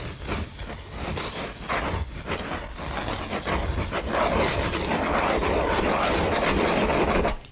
Sound effects > Objects / House appliances
Pencil scribble aggressively long
Pencil scribbles/draws/writes/strokes aggressively for a long time.
draw, pencil, write